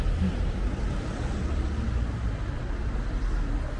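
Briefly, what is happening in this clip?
Road traffic on a city street: cars passing close by one after another, a steady rumble of tyres and engines that swells as each goes past.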